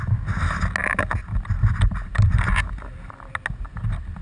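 Handling noise on a camera's microphone: fabric rubbing and brushing over it, with uneven rumbling swells and a scattered run of small clicks and knocks.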